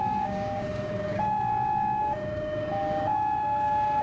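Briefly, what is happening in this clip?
Railway level-crossing warning alarm sounding continuously, loud alternating high and low tones in a steady repeating pattern, signalling that the barriers are down for an approaching train.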